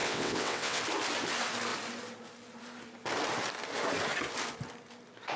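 Plastic wrapping crinkling and rustling against cardboard as an item is unpacked from its shipping box. It comes in two bursts: a long one at first, and a second starting about halfway through.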